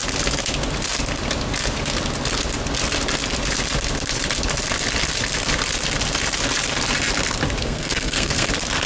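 Clear plastic bag around a plastic model-kit parts runner, crinkling and crackling continuously as hands twist and pull at it to open it, with a brief lull near the end.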